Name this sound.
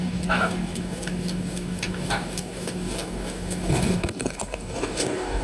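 camera handling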